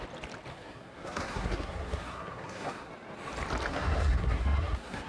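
Sea surf washing over a rocky shore, swelling louder twice.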